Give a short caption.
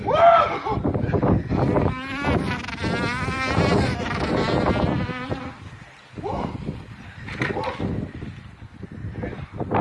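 Men's voices shouting and whooping during a strenuous exercise.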